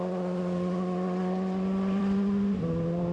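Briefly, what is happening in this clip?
Škoda Fabia rally car's engine pulling hard out of a gravel corner, with a rough noisy start.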